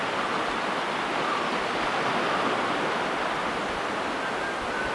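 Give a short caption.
Steady rush of surf and wind on an open beach, an even noise with no clear events.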